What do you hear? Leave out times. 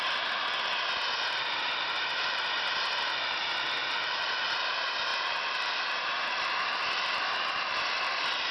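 Sandblaster nozzle blasting abrasive against a locomotive cab's painted side: a loud, steady, jet-like rush of air and grit.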